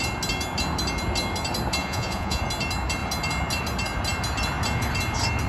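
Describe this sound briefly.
Railroad crossing warning bell ringing in a rapid, even rhythm, over the low rumble of an approaching Amtrak Pacific Surfliner train that grows a little louder.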